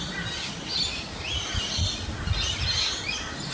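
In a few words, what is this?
bird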